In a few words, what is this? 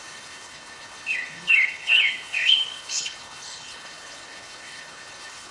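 bird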